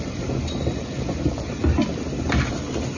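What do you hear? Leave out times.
A few light knocks of a utensil against a cooking pot.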